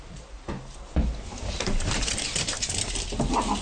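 Pet dogs stirring as they are let out: a low thump about a second in, then light pattering and clicking, and a brief whine near the end.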